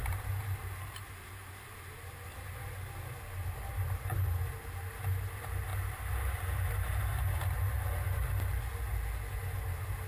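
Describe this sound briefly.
Wind buffeting the microphone of a camera on a rising weather-balloon payload: an uneven low rumble, with a few small clicks and knocks from the rig.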